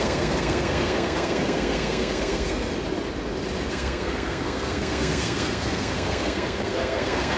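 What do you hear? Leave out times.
A CSX mixed freight train's cars (boxcars, tank cars and covered hoppers) rolling past at speed: a steady rumble and clatter of steel wheels on the rails.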